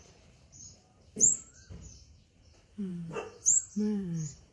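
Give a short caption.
Yellow-bellied fledgling songbird calling from its perch.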